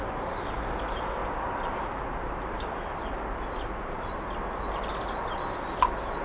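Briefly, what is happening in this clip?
Outdoor ambience fading in: a steady wash of background noise with faint, scattered bird chirps and a few short clicks.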